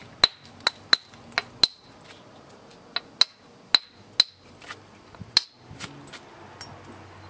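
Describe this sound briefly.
Buffalo River chert slab struck along its edge with a knapping percussion tool to drive off flakes.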